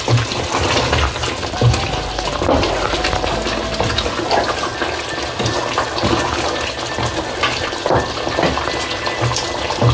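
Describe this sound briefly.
Gourd and beef curry cooking in a pan: a steady hiss of sizzling, bubbling liquid, with irregular knocks of a spatula against the pan as it is stirred.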